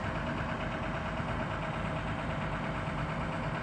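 Hitachi EX400H crawler excavator's diesel engine idling steadily, with a constant hum.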